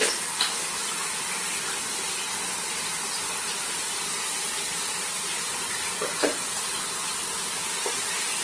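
A water tap running steadily as sticky hands are rinsed under it, with a few small knocks in the first second and again about six seconds in.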